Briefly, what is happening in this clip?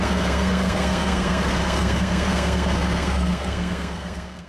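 Stage 3-tuned Audi S4 B8 supercharged 3.0 TFSI V6 at full throttle on a chassis dynamometer.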